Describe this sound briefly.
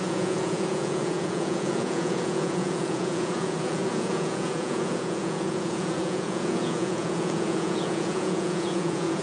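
Bees buzzing.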